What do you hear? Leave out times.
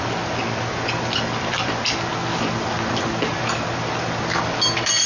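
Mouth-level eating sounds of people chewing crispy pork knuckle and noodles by hand: scattered wet clicks and smacks over a steady low hum.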